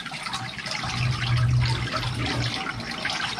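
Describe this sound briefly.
Water trickling and dripping steadily as the creek drains through an unclogged culvert.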